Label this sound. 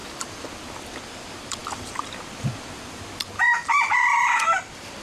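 rooster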